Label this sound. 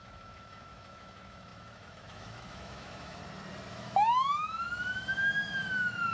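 ambulance siren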